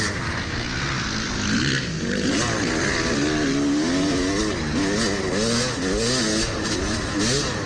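Yamaha YZ motocross bike's engine revving hard while it is ridden on a dirt track, its pitch rising and falling over and over with throttle and gear changes.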